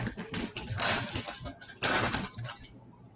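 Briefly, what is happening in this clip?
Hands handling an O-Pee-Chee Platinum hockey card box and tearing open a card pack.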